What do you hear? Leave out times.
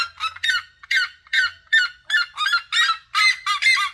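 Red-legged seriemas calling.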